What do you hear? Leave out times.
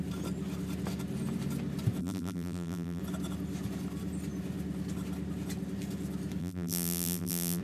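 A pad scrubbing brass sheet-metal water tanks, a dry scratchy rubbing with small knocks.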